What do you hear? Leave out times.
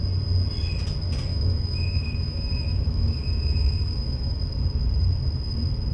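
Diesel railcar running along the line, its engine giving a steady low rumble.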